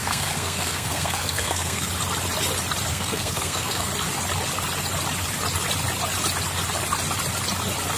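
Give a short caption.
Water trickling steadily, an even unbroken rush with no distinct splashes.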